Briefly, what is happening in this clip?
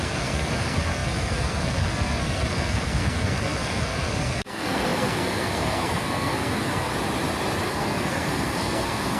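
Steady rush of a waterfall plunging into its pool.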